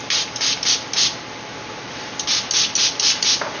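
A small finger-pump spray bottle misting plain water onto paper: a quick run of about four short sprays, then about six more in the second half.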